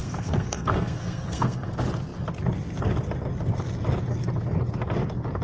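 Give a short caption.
Car driving, heard from inside the cabin: a steady low engine and road rumble with frequent small knocks and rattles.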